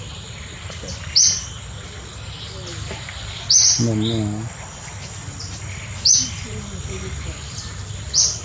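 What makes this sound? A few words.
bird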